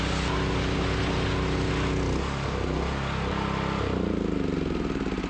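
Gasoline engine and pump of a wheeled hot-water pressure washer running steadily under load while the wand sprays water. About two-thirds of the way through, the engine shuts off and winds down, slowing to a stop. It has been running at full pressure, a bad filter having been what held it back.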